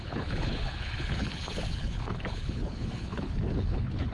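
Wind buffeting the microphone: a steady, heavy rumble with scattered small clicks and splashes on open water.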